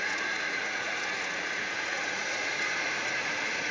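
Steady industrial machinery noise: a continuous mechanical hum with a high whine held at a constant level.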